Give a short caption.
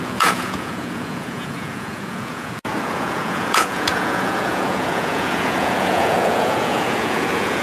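Fastpitch softball bat hitting tossed balls.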